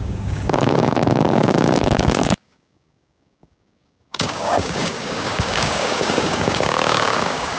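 A loud stretch of hissing noise that stops dead, then after a short silence water gushing out of a split inflatable pool, with a sharp knock as it begins.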